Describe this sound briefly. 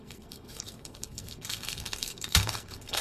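Foil wrapper of a 2020 Panini Phoenix football card pack crinkling as it is torn open and the cards are slid out.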